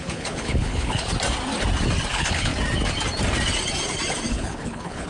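Metal prayer wheels rumbling and rattling as people spin them by hand, with a brief high squeak near the end.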